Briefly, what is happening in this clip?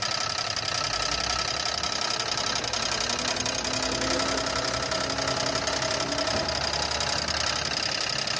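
3800 Series II 3.8-litre V6 running with a steady, rapid knocking from inside the engine. The owner takes it for a failed connecting-rod bearing on the crankshaft.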